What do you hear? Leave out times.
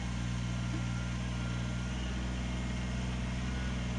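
Diesel engine of compact earthmoving equipment running steadily.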